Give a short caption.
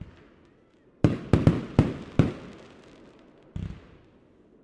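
Aerial fireworks going off in rapid volleys of loud bangs, each trailing off in an echo.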